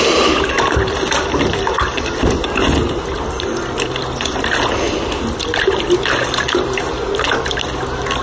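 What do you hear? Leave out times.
A dog pawing and snapping at the water in a plastic basin, a run of quick, irregular splashes and sloshes.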